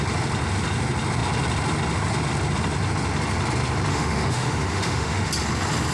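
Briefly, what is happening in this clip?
Lift concrete mixer machine running steadily, its engine and turning drum making a continuous mechanical noise.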